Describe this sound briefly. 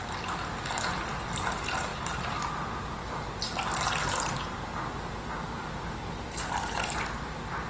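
Hot brewed coffee poured in a thin stream from a glass server into a stainless steel bowl, splashing steadily into the pooling liquid.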